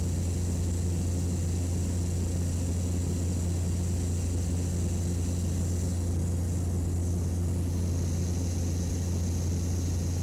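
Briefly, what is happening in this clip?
Cessna single-engine piston plane's engine and propeller droning loudly and steadily in flight, heard inside the cabin, with a high hiss of air over it.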